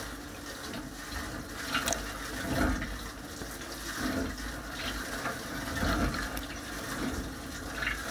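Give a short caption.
Water from a Bosch dishwasher's spray arms splashing and drumming against the racks and tub walls mid-wash, heard from inside the machine, with a steady hum underneath.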